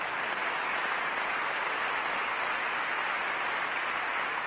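Large seated audience applauding steadily in an auditorium.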